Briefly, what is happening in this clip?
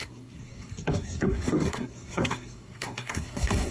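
Kitten playing: irregular soft taps, knocks and scuffles of paws and a small toy ball on a rubber mat and a cardboard arched scratcher.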